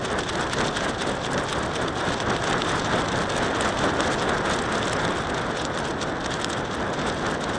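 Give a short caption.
Steady, crackling rush of wind buffeting the microphone of a kite-borne camera.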